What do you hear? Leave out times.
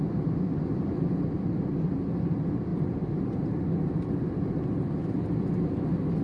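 Steady cabin noise of a jet airliner in flight: engine and airflow noise heard inside the cabin.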